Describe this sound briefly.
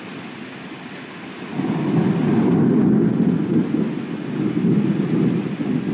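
Heavy rain hissing steadily.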